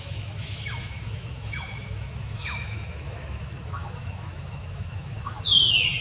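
High-pitched animal calls: short chirps falling in pitch about once a second, then a louder, longer call sweeping down about five and a half seconds in, over a steady low rumble.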